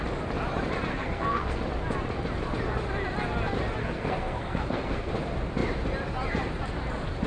內湖區湖濱里, Taipei City - Fireworks sound
Very many people in the park, Distance came the sound of fireworks, Traffic Sound
Please turn up the volume a little. Binaural recordings, Sony PCM D100+ Soundman OKM II